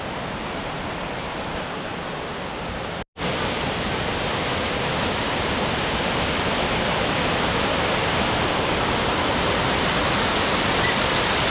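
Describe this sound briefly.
Water pouring over a concrete river weir: a steady rushing hiss of falling white water.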